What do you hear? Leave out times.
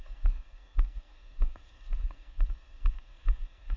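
Footsteps of a hiker walking on loose sandy, gravelly ground, picked up by a body-worn action camera.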